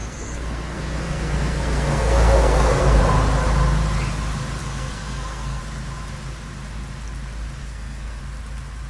rain and traffic under bridge, Skoki Poland
waiting under a bridge for rain to pass
31 March 2011